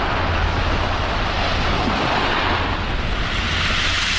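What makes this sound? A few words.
waves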